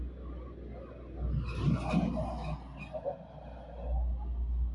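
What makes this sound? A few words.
voice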